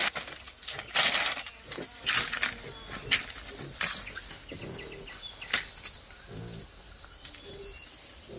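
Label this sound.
knocks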